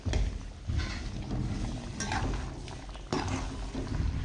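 Metal spoon stirring chicken gravy in a steel kadai, scraping and knocking against the pan a few times, roughly once a second.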